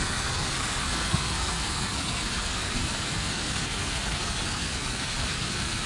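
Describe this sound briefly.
Waterfall: water pouring over and splashing onto rocks at close range, a steady, unbroken rushing hiss.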